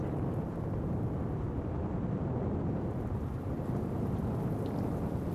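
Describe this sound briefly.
Steady low rumble of wind and road noise from a vehicle travelling at highway speed.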